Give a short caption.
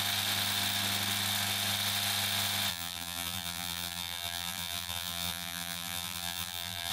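Lathe running at a steady speed: a constant whirring hum with a high whine on top, unchanged while the spinning workpiece is drilled, trimmed and sanded.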